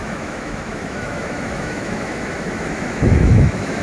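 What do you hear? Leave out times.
Ocean surf washing over rocks and breaking on a sandy beach, a steady rushing wash.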